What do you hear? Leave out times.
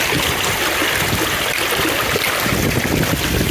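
Shallow water running over rocks across a trail, a steady rush, with a few sharp clicks scattered through it.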